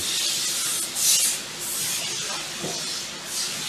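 Paper label slips rustling as a hand rummages through cardboard parts boxes in a drawer, in several short bursts.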